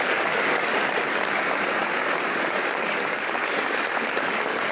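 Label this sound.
audience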